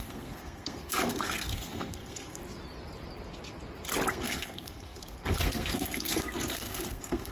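Fresh fava bean pods being swished and splashed by hand in a basin of water, in a few short bursts of sloshing, the longest near the end.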